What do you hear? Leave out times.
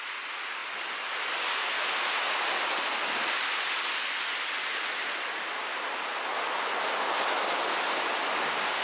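Wind-driven surf on a large freshwater lake, breaking on a sandy beach in a 16-knot wind.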